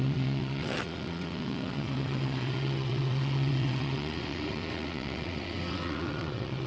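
A steady low motor hum, with a soft knock about a second in and another near the end.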